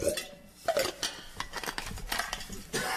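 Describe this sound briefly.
A drink container being handled for a drink.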